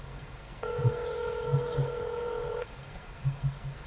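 A telephone ring-back tone: one steady beep of about two seconds, starting about a second in, from a mobile phone held to the ear while a call waits to be answered. Soft low thumps sound irregularly underneath.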